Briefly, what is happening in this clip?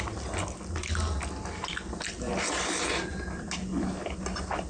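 Close-up chewing of a hand-fed mouthful of rice and fried fish: wet mouth clicks and smacks.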